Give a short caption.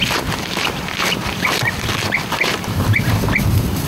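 Footsteps of a person walking in rubber boots along a dirt path.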